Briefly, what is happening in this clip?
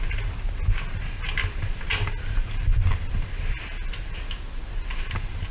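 Irregular small metallic clicks and taps of hands working a fastener on the flange edge of a sheet-metal ventilation duct panel, over a steady low rumble.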